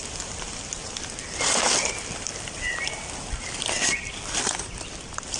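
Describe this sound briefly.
Footsteps crunching through dry fallen leaves, a handful of separate steps.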